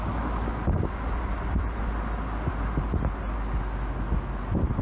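Low, steady road rumble of a moving car heard from inside, with wind rushing over the phone microphone and a few sharp thumps of wind buffeting.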